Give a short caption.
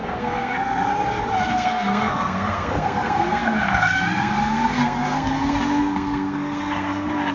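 Two drift cars running a tandem battle: their engines rev up and down under the sound of sliding tyres.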